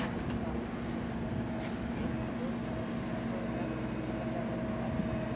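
Diesel engines of a JCB 3DX backhoe loader and a tractor running steadily as the backhoe loads mud, with a brief thud right at the start.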